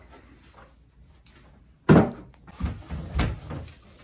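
A single sharp knock about halfway in, then a few dull thumps as the doors of a wooden wardrobe knock in their frames while being wiped down with a cloth.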